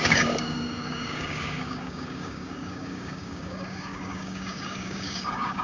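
Small electric motor and gearbox of a 1/10-scale RC crawler truck whining steadily as it drives over a wooden plank bridge, with a burst of clatter from tyres on the planks at the start and a shorter one near the end.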